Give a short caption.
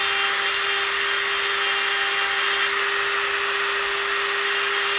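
Dremel rotary tool with a fine pointed bit running at a steady speed with a steady whine, grinding through the paint and outer layer of a painted artificial duck head.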